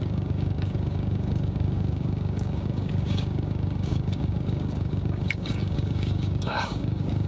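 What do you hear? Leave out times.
Steady low hum of a running car heard from inside the cabin.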